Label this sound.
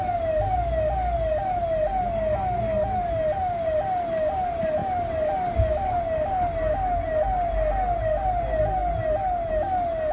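siren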